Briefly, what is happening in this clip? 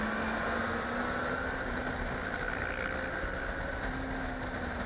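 Suzuki GSX-R 750 inline-four engine heard from the rider's seat with wind noise, revs rising as it accelerates out of bends and falling as it shifts and slows into them.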